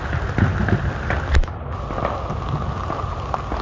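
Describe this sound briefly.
Fireworks crackling and popping in a dense patter of small reports.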